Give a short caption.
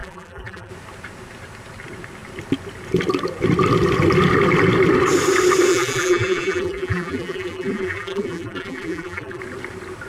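A scuba diver's regulator heard underwater.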